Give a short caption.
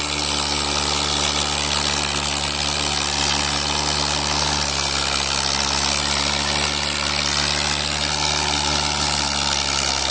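Mahindra tractor's diesel engine running steadily under load as it hauls a heavily loaded sugarcane trailer over soft ploughed soil.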